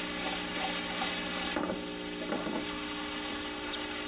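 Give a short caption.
Food sizzling in frying pans on a stovetop, with a few short knocks and clinks of a bowl and utensils against the pans.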